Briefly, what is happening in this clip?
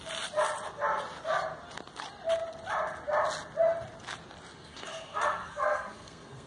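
A dog barking in short, repeated barks in runs.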